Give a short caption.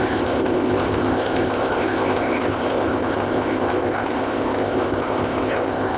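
Motorcycle engine running with a steady hum while riding, over wind and road noise.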